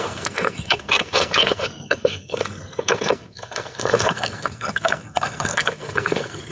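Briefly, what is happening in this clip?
Plastic toy trucks being handled in shallow muddy water: irregular splashes, drips and hollow plastic knocks.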